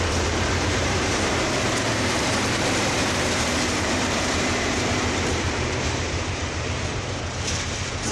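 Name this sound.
freight train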